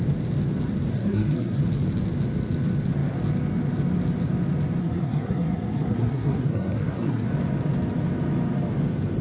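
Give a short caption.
Cabin noise inside a Boeing 737-800 climbing after takeoff: the steady roar of its CFM56 turbofan engines and rushing air heard over the wing.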